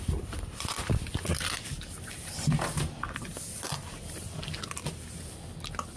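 A mixed-breed dog chewing and biting a hard homemade treat: irregular crunches, a burst of them between about a half and one and a half seconds in and another sharp one about three and a half seconds in, with softer chewing between.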